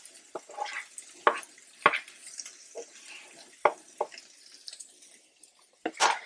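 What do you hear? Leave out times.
Pieces of browned andouille sausage dropping into a stainless steel sauté pan of diced vegetables: soft, scattered taps and plops, a dozen or so.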